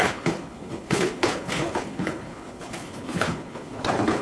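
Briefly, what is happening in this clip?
Bernese Mountain Dog tearing and chewing a cardboard box: a string of short, irregular tearing and rustling noises.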